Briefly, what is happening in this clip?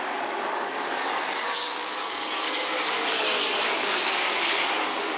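A pack of late model stock car V8 engines at racing speed around a short oval track. The pitch rises and falls as cars pass and lift through the turns.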